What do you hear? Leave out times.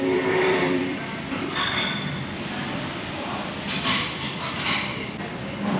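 A metal spoon clinks against a plate and bowl a few times as food is eaten, over a steady rumble of background noise.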